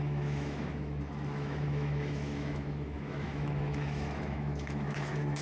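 A motor or engine running steadily with an even hum, with a few sharp clicks near the end.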